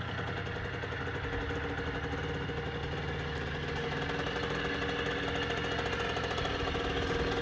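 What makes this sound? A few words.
motorcycle engine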